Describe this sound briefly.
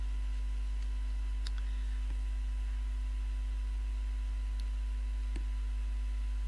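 Steady low electrical mains hum with a few faint clicks.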